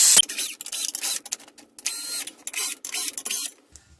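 Compressed air hissing out through the valve of a homemade resin-casting pressure tank as it is drained, stopping with a sharp click less than half a second in. Fainter broken spurts of hiss and rattle follow, with a short click near the end.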